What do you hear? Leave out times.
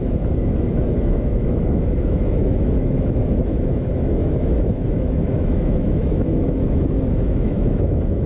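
Can-Am Maverick X3 Turbo RR's turbocharged three-cylinder engine running under way on a dirt trail, heard from on board over heavy low rumble.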